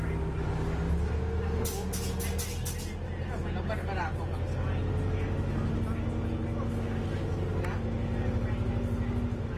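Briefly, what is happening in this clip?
City bus running, heard from inside the passenger cabin: a steady engine hum whose pitch steps up and down as the bus changes speed, over constant road noise.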